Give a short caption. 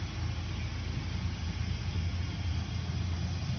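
Miniature railway diesel locomotive running and moving its train slowly out of the shed.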